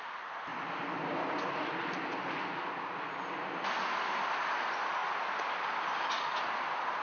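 Steady hiss of distant vehicle noise, with a few faint high ticks. The background changes abruptly twice.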